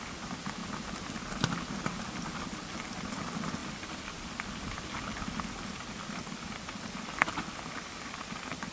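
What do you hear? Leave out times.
Mountain bike tyres rolling down a loose gravel track: a faint, steady crunch with scattered sharp clicks and rattles from stones and the bike.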